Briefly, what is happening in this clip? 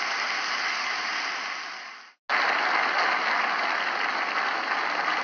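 An audience applauding.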